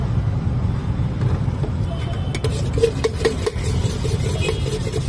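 Steady low rumble of road traffic. From about two seconds in, a metal spoon scrapes and clinks repeatedly against a stainless steel pot as food is stirred and tossed in it.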